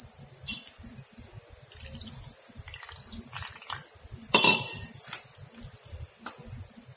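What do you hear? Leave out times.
Steady high-pitched cricket trill in the background, with small clicks and handling noises from a steel bowl and wet cotton cloth as chhena is rinsed with water.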